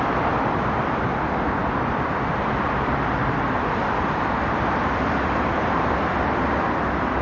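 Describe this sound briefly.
Steady hiss of road traffic on a busy multi-lane avenue.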